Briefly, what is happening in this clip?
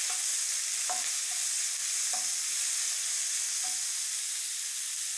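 Chopped onions, dried red chillies and curry leaves sizzling in hot coconut oil in a nonstick kadai, stirred with a wooden spatula that knocks and scrapes against the pan now and then.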